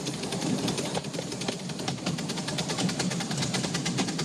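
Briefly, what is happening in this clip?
A 7¼-inch gauge miniature railway locomotive working its train up a steep climb, heard from the car just behind it.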